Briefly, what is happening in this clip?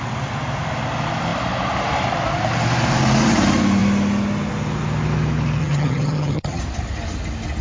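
Cars' engines driving past on a street.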